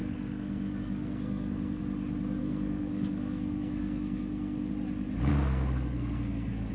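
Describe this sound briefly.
Lamborghini Huracán's V10 engine idling steadily.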